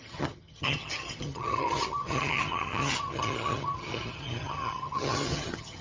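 Small dog whining in a high, rapidly pulsing tone, in one longer stretch about one and a half seconds in and shorter ones later, over rustling as it is handled.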